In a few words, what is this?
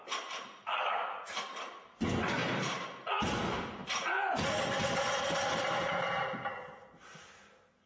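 man grunting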